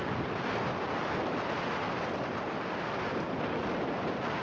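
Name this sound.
wind noise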